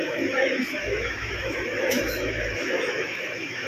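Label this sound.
room ambience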